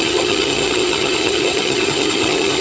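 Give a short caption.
Small electric food chopper with a glass bowl, its lid and motor top clicked into place.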